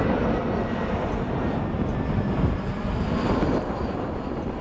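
Jet engines of an Airbus A320 on final approach with gear down, a steady rushing roar as the airliner passes low overhead.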